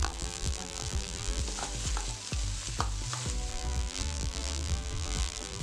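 Chopped fenugreek (methi) leaves frying in hot ghee with onions in a stainless steel kadhai: a steady sizzle, with scattered clicks of stirring against the pan.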